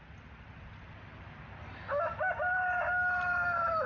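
A rooster crowing once: about two seconds in it starts with a few short broken notes, then holds one long, steady note that ends right at the end.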